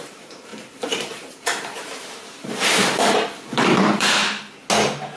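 Canvas fishing bucket bag being opened and handled: fabric rustling and scraping, with a few sharper knocks as the bucket's plastic lid is lifted out, loudest from about three to four and a half seconds in.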